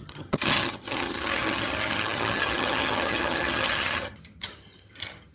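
A few metal clinks of tools on the car, then an electric ratchet runs steadily for about three seconds and stops suddenly, backing out a titanium bolt.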